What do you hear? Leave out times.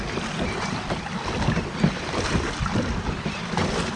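Wind buffeting the microphone over the sound of sea waves, with a few scattered knocks.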